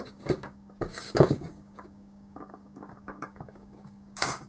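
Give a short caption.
Small electric drill drilling a hole through a plastic fan housing for a cable gland.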